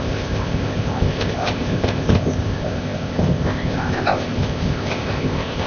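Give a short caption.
A train running steadily: a continuous heavy rumble with the clatter of wheels on the rails.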